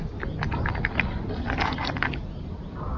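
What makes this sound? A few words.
clicks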